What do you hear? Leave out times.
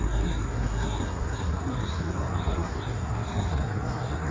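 Evening ambience: a steady chorus of crickets and other insects over a low rumble.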